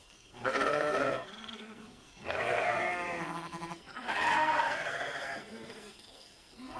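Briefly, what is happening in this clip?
Sheep bleating over and over, about nine calls with short pauses between them, some of the calls wavering in pitch.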